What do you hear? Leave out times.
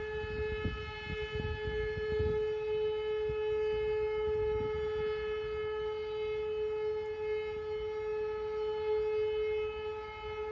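A civil-defence siren sounds one steady, unwavering tone: the Austrian 'Warnung' signal, a three-minute continuous tone that warns of approaching danger, sounded here as a test alarm. Irregular low rumbling gusts come and go underneath.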